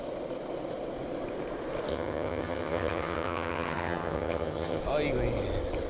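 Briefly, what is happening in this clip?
Longboard wheels rolling on asphalt, a steady rumble that grows louder as the board gathers speed.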